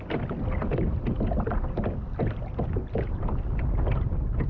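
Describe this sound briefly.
Kayak paddling on open water: irregular splashing and water sloshing at the hull, with wind rumbling on the microphone.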